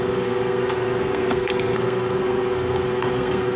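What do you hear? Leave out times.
Small scattered clicks and taps from a plastic cable jack and multimeter test leads being handled.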